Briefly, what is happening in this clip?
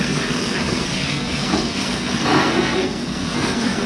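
Water from a hand-held hose spray nozzle hitting the arm and housing of a Lely robotic milker, a steady spray at a constant level while the robot is hosed down for cleaning.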